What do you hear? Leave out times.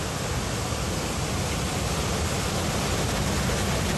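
Rushing white water cascading over rocks: a steady, even roar that grows gradually louder.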